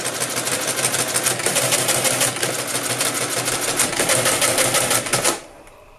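Mercedes Euklid Model 21 electromechanical calculator running an automatic division: its motor-driven mechanism clatters rapidly and evenly through repeated subtract and add cycles as the carriage shifts column by column. The clatter stops abruptly about five and a half seconds in, when the division is finished.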